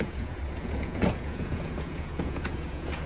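A car engine idling with a steady low rumble, with several short knocks and clatters from a hard-shell suitcase being handled and lifted at the open tailgate, the loudest about a second in.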